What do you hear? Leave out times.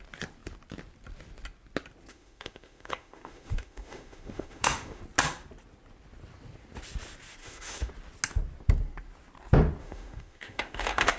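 Clicks, knocks and rubbing of a FAMAE SG-540 rifle's handguards being fitted back onto the rifle, with several sharper knocks among them.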